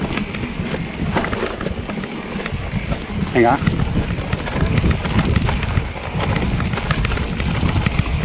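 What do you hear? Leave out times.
Mountain bike descending a rough dirt singletrack: a continuous low rumble of tyres on dirt with frame and chain rattle and frequent sharp knocks over bumps and roots.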